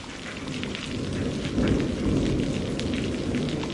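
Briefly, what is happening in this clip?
Steady rain falling.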